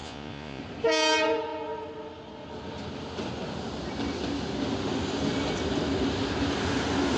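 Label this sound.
train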